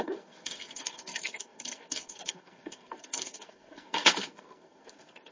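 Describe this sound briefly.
Irregular plastic clicks, taps and knocks from handling a GM truck instrument cluster: the gauge face plate is fitted over the board and the needles are pressed back onto the stepper-motor shafts.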